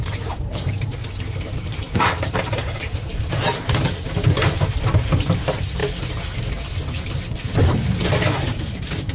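Kitchen tap running steadily into a stainless steel sink during hand dishwashing, with a soapy sponge scrubbing a metal strainer. Dishware knocks sharply against the sink about two seconds in and again about seven and a half seconds in.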